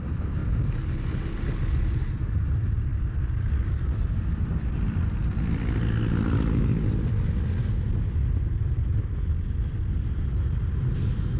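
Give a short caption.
Steady wind noise on the microphone of a bicycle rolling fast downhill along a highway, with motor traffic passing.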